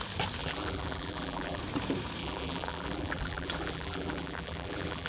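Chopped onions sizzling steadily in hot oil in a pot, with a few light clicks of stirring.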